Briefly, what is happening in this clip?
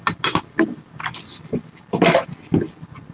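Plastic magnetic card holder and clear card sleeve being handled.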